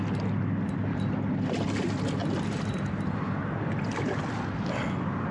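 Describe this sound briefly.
Water sloshing and splashing around a kayak while a hooked redfish is played on rod and reel, over a steady low background of wind and water.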